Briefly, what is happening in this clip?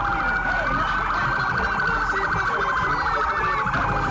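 Police siren sounding loudly.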